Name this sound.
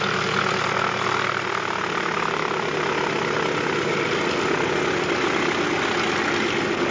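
aircraft engine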